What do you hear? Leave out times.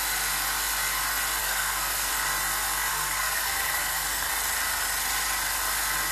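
Scheppach bench grinder switched on and spinning up.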